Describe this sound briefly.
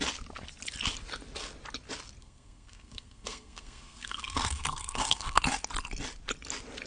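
Close-miked chewing and biting of olbangae-muk, a chewy Korean jelly made from wild water chestnut starch, with sticky mouth clicks. The chewing comes in three bouts.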